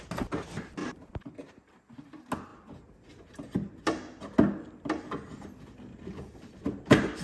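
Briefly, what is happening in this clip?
Irregular knocks, clicks and scrapes of hands working plastic and rubber parts loose around a car's intake manifold.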